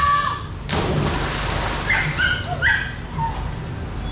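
A dock-diving dog hits the pool water about half a second in: one sudden splash that fades over about a second. A dog then yips and barks in short high calls, several times.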